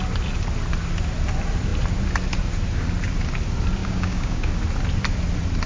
Vigala manor gardens, pond clicks
pond life clicks at the beginning of the end of an unusually hot summer
Vigala Parish, Raplamaa, Estonia, 13 August 2010, 16:04